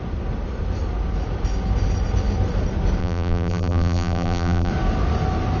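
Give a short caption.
SNCF BB 8500-class electric locomotive BB 8549 moving past close by. Its low rumble grows louder as it nears, with a steady whine of a few high tones over it.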